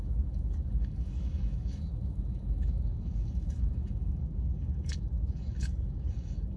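Steady low rumble inside the cabin of an idling car, with a few faint mouth clicks from chewing a bite of donut, the last two a little after four and a half and five and a half seconds in.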